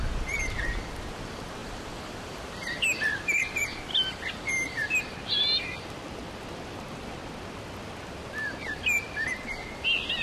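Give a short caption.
Several small birds chirping and whistling in scattered bursts, with a quick run of short calls early and busier chirping later, over a steady rushing of river water.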